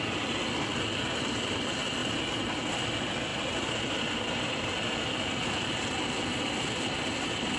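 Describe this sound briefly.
Propane blowtorch flame burning with a steady rushing hiss while heating a steel joint for silver soldering.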